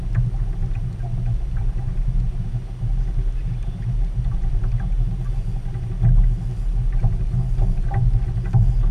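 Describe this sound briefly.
Muffled low rumble of wind and water around a fishing kayak, dulled by a GoPro's waterproof housing, with scattered faint clicks from handling the gear.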